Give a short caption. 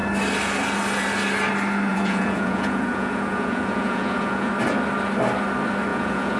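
Rosselli S-M650 table circular saw with a carbide-tipped (widia) blade, its electric motor running with a steady hum.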